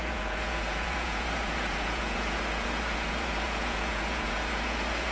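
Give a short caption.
Utility boom truck's engine idling steadily, a constant low rumble under a hiss.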